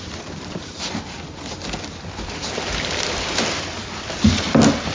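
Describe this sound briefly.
A baby babbling and squealing while handling cardboard boxes, with scattered knocks and bumps of cardboard.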